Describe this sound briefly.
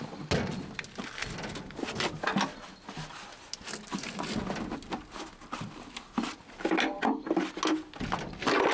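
Metal clicks, knocks and scraping as a valve cover is worked loose and lifted off one cylinder bank of a Kirovets K-700A's V8 diesel.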